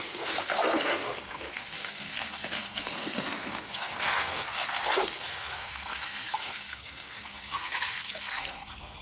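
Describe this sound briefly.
Water sloshing and trickling as a gold pan is swirled and dipped in a shallow muddy stream, washing gravel.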